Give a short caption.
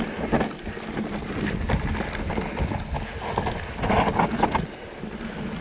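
Mountain bike descending a dirt singletrack: tyres rolling over dirt and roots, with frequent irregular clatters and knocks from the bike over the bumps, and a low rumble of wind buffeting the chest-mounted camera's microphone.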